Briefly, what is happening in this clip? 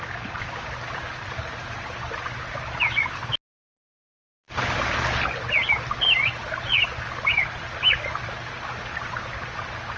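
Water running steadily over a small backyard stone waterfall, with a bird chirping in short runs of quick calls.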